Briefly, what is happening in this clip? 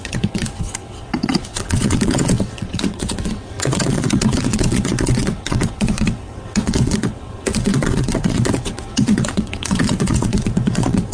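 Typing on a computer keyboard: quick runs of key clicks in bursts, broken by short pauses.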